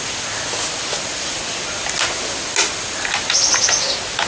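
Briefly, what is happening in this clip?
Scattered light clicks and taps, as of small tools and parts being handled, with three brief high chirps.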